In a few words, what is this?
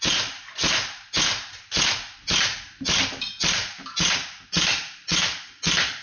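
air pistol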